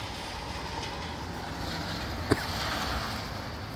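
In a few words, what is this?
wind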